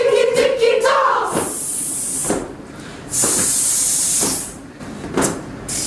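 A group of choir singers holds one sung pitch together, sliding off about half a second in, then lets out two long hissing 'sss' sounds of about a second each as a breath-and-pitch warm-up. A couple of short sharp hits come near the end.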